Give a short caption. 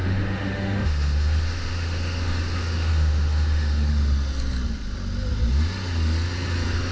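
Snowmobile engine running at trail speed under a steady rush of noise.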